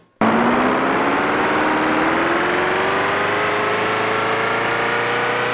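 A loud motor starts abruptly and runs with a slowly rising whine, then cuts off suddenly near the end: the Super Plunger XL3000 running.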